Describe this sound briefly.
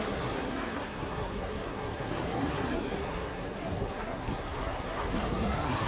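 Sea surf breaking and washing on the shore in big waves, a continuous rushing that swells in places, with wind rumbling on the microphone.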